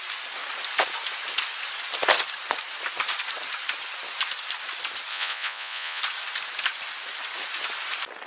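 Hail and heavy rain pelting down from a supercell thunderstorm: a dense steady hiss with many sharp strikes of hailstones; it cuts off suddenly near the end.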